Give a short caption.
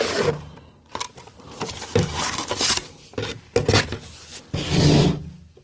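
Rustling and scraping of a cardboard packaging insert being handled and lifted out of a box, with a few sharp clicks and knocks in between.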